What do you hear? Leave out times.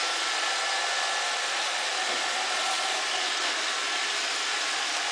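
Roomba robot vacuum running: a steady whir of its motor and brushes with a faint high whine.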